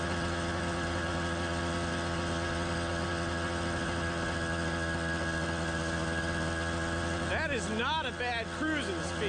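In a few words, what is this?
motorized bicycle engine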